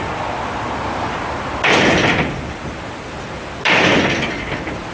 Court-St.-Étienne, Belgique - The Sambree farm
The Sambree farm, when this place was abandoned. This is during a tempest, doors bang everywhere and this is quite baleful !
Court-St.-Étienne, Belgium, 29 October 2007